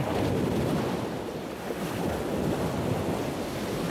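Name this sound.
wind and waves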